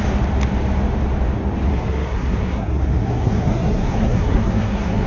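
Steady road-traffic noise from the bridge overhead, with one short sharp click about three quarters of half a second in.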